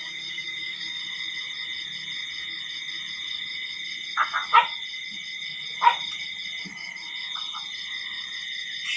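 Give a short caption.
Night-time chorus of calling insects.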